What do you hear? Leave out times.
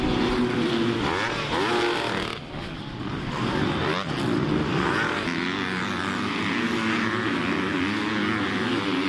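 Several dirt bikes racing on a supercross track, their engines revving up and down over one another as they pass.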